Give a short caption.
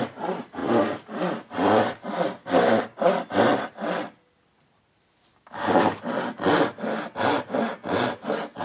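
Japanese ryoba pull saw with large, coarse teeth cutting through a wooden board in quick, even strokes.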